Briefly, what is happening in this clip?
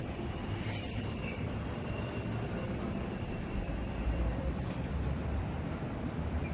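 Macau LRT Mitsubishi Crystal Mover, a rubber-tyred automated train, approaching on its elevated guideway.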